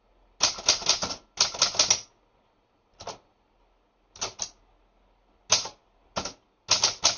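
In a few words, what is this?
typewriter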